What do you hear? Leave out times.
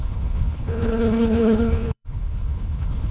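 Honeybee buzzing in flight close to the microphone.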